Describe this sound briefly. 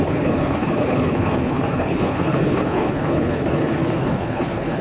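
Heritage electric tram running along the track, heard from its open end platform: a steady rumble of wheels on rail and running gear.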